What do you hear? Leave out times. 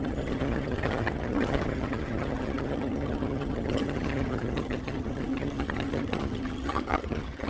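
Mountain bike being ridden on a trail: wind rumbling on the camera microphone, with the bike rattling and knocking over rough ground a few times.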